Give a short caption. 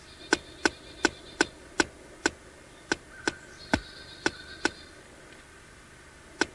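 Pileated woodpecker pecking at a tree branch.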